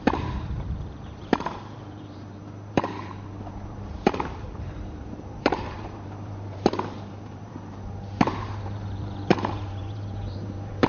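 Tennis rally on grass: racquets hitting the ball back and forth in a steady rhythm, nine sharp strikes about every second and a half.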